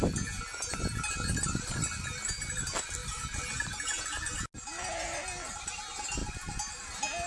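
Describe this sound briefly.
Flock of sheep and goats with livestock bells clinking and animals bleating now and then, among many small knocks and rustles.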